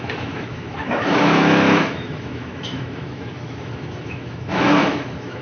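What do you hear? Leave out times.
Industrial sewing machine stitching in three short bursts.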